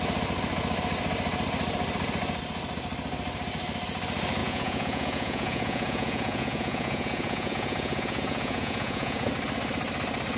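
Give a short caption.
Homemade band sawmill running steadily, its band blade cutting lengthwise through a teak log.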